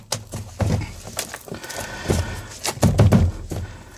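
Moist potting soil being scooped by hand into a small plastic pot, with rustling and scattered knocks and thunks from the pot being handled. The loudest knocks come about three seconds in.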